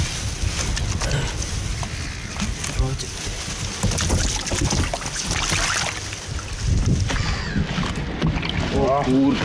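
Wind rumbling on the microphone, with scattered knocks and rustling as pike are handled in a mesh landing net on the wooden deck of a fish-holding boat. A man's voice comes in near the end.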